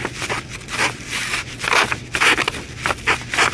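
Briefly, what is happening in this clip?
Crayola felt-tip marker writing on paper.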